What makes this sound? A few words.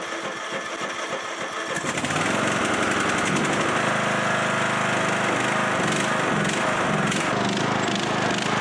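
lawn mower engine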